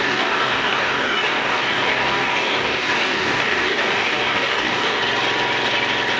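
A motorboat's engine running steadily at an even speed.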